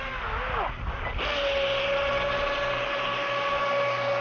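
WL Toys WL915 RC speedboat's brushless motor whining as the boat runs across the water. The pitch sags and cuts out briefly about a second in, then comes back and holds a steady whine.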